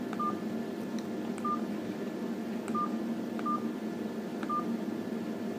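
Alcatel 2000 mobile phone keypad beeps: about six short, faint beeps of the same pitch, irregularly spaced, each with a faint click as a navigation key is pressed to move through the menus.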